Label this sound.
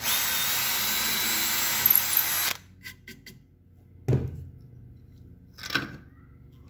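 power drill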